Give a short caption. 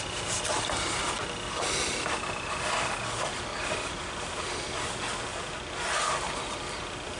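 Hands rubbing and flexing a black leather holster, working conditioner into the leather: faint soft rubbing and brushing with a few small clicks.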